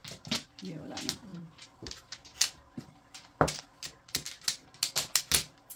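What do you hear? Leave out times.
Mahjong tiles clacking against one another and the table as players draw, discard and arrange them.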